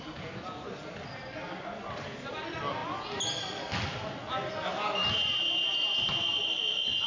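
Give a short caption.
A basketball bouncing on a hardwood gym floor, with players' voices echoing in the hall.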